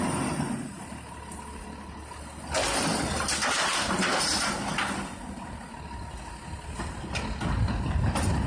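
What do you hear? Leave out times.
Diesel McNeilus front-loader garbage truck working a container.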